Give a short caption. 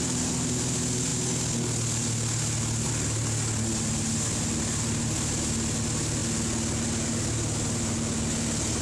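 Motorboat engine running steadily at speed while towing a tube, over a steady rush of wake water and wind.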